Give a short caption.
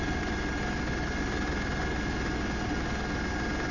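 Helicopter in level flight heard from inside the cabin: a loud, steady rotor and engine noise with a constant high whine over it.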